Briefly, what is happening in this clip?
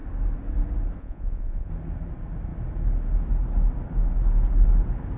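Car driving, heard from inside the cabin: engine and tyre road rumble with the steady hiss of the air conditioning, the rumble growing gradually louder.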